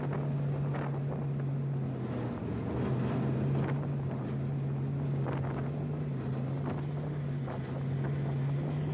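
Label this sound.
car engine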